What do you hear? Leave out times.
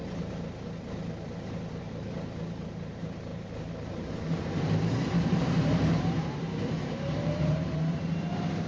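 Mercedes-Benz O405GN articulated city bus's diesel engine running steadily.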